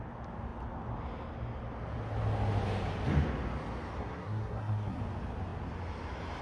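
Outdoor road traffic noise: a steady low hum with a vehicle swelling past about two and a half seconds in, and a short low bump at its loudest point.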